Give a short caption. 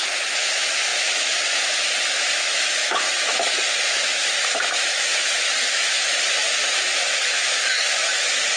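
Rocky forest stream rushing steadily over boulders and small falls.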